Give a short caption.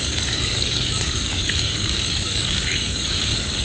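Night-time chorus of frogs and insects.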